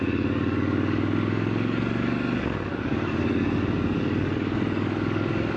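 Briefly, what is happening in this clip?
Triumph Scrambler 1200 XC's 1200 cc parallel-twin engine running under way, its note rising and falling several times with throttle and gear changes, over steady road and wind rush.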